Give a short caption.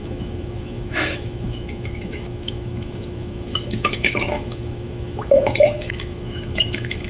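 Scattered clicks, taps and rustles of kitchen items being handled: bottles opened and poured into a glass mason jar, a paper food tray moved, and a plastic mayonnaise bottle squeezed.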